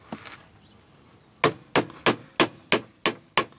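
A hammer striking the metal front-wheel hub and suspension link of a Hero Pleasure scooter. After one light tap there is a run of eight sharp blows, about three a second, starting about halfway in.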